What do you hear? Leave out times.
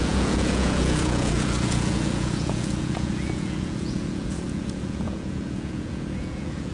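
Motor vehicle engines running and passing.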